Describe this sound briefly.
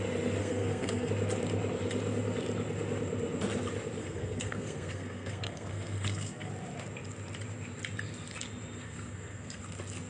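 A person chewing food close to the microphone with her mouth closed: soft, wet mouth clicks and smacks scattered through, over a low steady hum.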